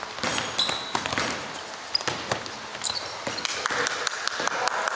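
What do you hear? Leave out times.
Pickup basketball on a hardwood gym floor: a scatter of sharp knocks from footfalls and the ball bouncing, with brief high squeaks of sneakers on the wood.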